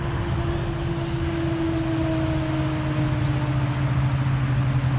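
A steady low engine drone, with a fainter tone above it slowly falling in pitch.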